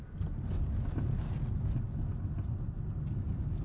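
Car engine and road noise while driving, a steady low rumble that gets louder about half a second in and holds. The car runs on LPG.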